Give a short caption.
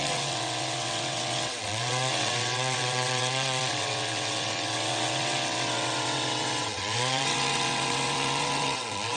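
Two-stroke chainsaw running at high throttle and cutting into trembesi (rain tree) wood.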